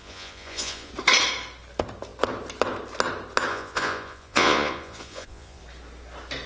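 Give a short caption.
Hammer tapping small wooden pegs into a boot's new leather sole.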